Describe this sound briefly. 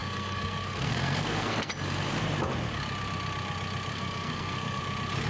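Cat D5K2 XL dozer's Tier 4 Final diesel engine running.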